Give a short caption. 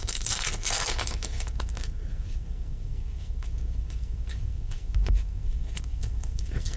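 Foil wrapper of a baseball card pack being torn open and crinkled, in two bouts of crackling.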